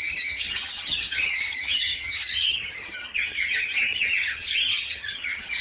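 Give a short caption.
Budgerigars chirping and chattering, a dense, unbroken run of short, high calls, with a few soft knocks.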